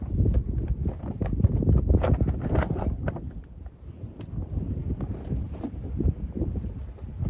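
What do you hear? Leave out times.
Rope and sailcloth rustling and knocking as line is wrapped around a furled staysail to lash it down, with scattered sharp clicks over a low rumble on the microphone that swells and fades.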